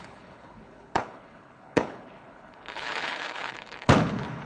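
Aerial firework shells at close range: two sharp bangs about a second apart, a second or so of hissing, then a loud burst bang near the end that dies away slowly.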